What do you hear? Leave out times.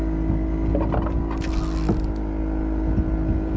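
An engine on the fishing boat runs steadily at one pitch. Over it come a few short clicks and knocks from the spinning reel and rod as the angler works the jig.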